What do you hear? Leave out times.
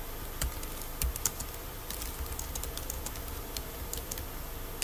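Typing on a computer keyboard: irregular runs of key clicks with short pauses between words, over a faint steady hum.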